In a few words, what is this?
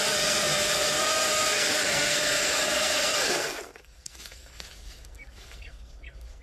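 chainsaw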